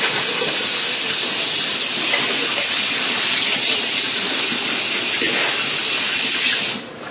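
Bathroom sink faucet running steadily into the basin while hands rinse under it and splash water onto the face. The water sound cuts off suddenly shortly before the end.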